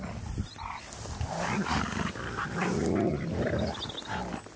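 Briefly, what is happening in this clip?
Two husky-type dogs play-fighting, growling and grumbling at each other, with a few louder snarling outbursts spread through the rough-and-tumble.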